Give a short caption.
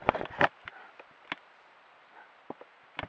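Bear knocking and brushing against the camera housing.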